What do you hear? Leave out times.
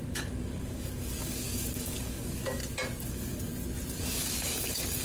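Bread being toasted on a griddle pan on a propane camp stove: a few light clicks and taps of a spatula and bread slices against the pan, over a steady low hum.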